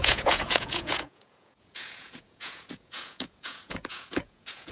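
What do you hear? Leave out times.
Slime being squeezed, pressed and kneaded by hand, giving dense crackling and popping clicks as air pockets and foam beads burst.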